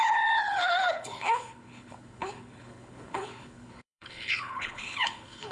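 Young infant, about 15 weeks old, squealing and cooing: one long high, wavering squeal, then a few short coos, and after a brief dropout another coo that falls in pitch.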